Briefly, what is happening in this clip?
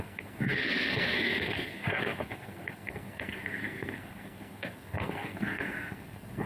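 Lino-cutting gouge carving a linoleum block.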